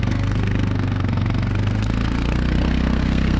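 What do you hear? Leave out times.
ATV engine running under load as it pulls through deep snow.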